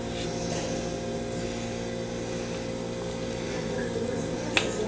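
Steady electrical hum with faint, brief rustles of cheese being grated and crumbled by hand over a baking tray. A single sharp click sounds near the end.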